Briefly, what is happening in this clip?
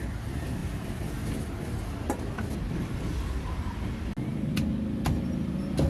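A steel cleaver chopping cucumber on a thick round wooden chopping block.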